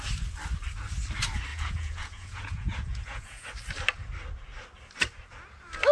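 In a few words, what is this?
goat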